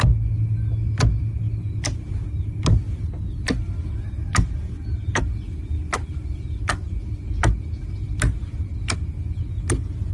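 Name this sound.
slime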